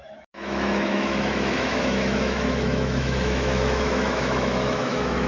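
An engine running steadily with a low hum, starting abruptly about half a second in.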